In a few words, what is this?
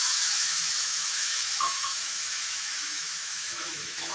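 cooking pan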